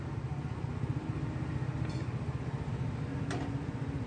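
An engine idling steadily: a low, even rumble, with a couple of faint clicks.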